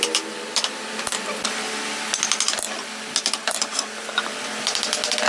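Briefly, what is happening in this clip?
Hammer knocking wooden table-frame joints together: short runs of sharp taps in quick succession, with brief pauses between the runs.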